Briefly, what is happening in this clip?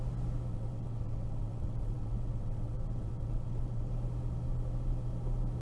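Steady low electrical hum with hiss on an open phone line where nobody is talking, unchanging throughout.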